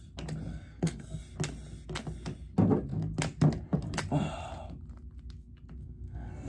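Plastic wrestling action figures knocking and clacking together as they are worked through moves: a string of irregular sharp clicks and taps that thins out about two-thirds of the way through, with one more knock near the end.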